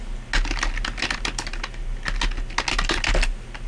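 Computer keyboard typing: a quiet run of quick, irregular key clicks lasting about three seconds, a web address being typed into the browser's address bar.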